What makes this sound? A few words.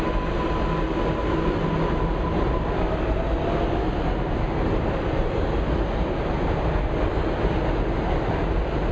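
subway train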